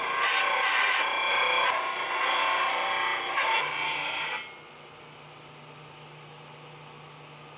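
Disc sander grinding the knob end of a wooden baseball bat: a loud, rough rasping rub with a whine through it. It stops suddenly a little past halfway as the bat comes off the disc, leaving a faint low steady hum.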